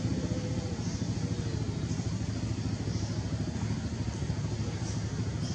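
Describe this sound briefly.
A motor engine running steadily, a low even rumble that holds throughout.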